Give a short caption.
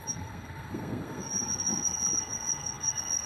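A vehicle riding along a street: steady engine and road noise that swells unevenly, with a thin high whine on and off.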